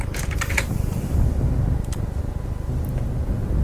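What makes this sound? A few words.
keyboard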